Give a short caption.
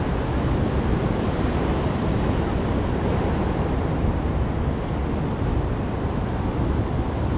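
Atlantic surf washing in and breaking along a flat sandy beach, a steady wash of noise with wind rumbling on the microphone.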